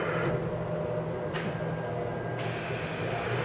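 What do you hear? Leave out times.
Fadal 3016 vertical machining centre running: an electric machine whine made of several steady tones.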